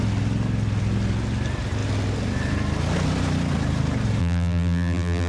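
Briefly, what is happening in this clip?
ATV engines running, their pitch rising and falling again and again as the throttle is opened and eased, with a steady hiss over them.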